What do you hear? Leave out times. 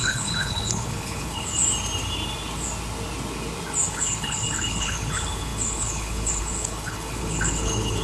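Dawn chorus of songbirds chirping and calling, with wild turkeys gobbling in the distance.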